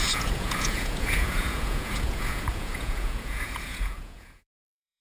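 Water splashing as a released snook kicks away from the angler's hand, then light water and outdoor noise with a few small taps. The sound cuts off to silence about four and a half seconds in.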